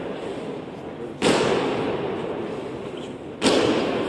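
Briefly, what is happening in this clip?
Honour guard's boots stamping in unison in a slow ceremonial march step.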